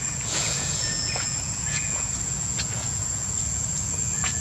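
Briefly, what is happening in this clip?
Steady high-pitched insect buzzing.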